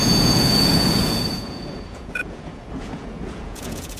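Train running past with a rumble and a steady high squeal of wheels on rail, fading out after about a second and a half. Then a short beep, and a run of quick clicks near the end.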